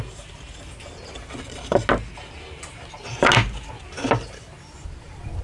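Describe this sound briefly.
Hand-cut wooden joint pieces knocked and set down on a wooden workbench: about six short, sharp wooden knocks.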